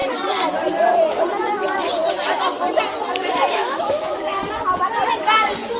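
Many voices chattering at once: a crowd of schoolchildren talking over one another, with no single voice standing out.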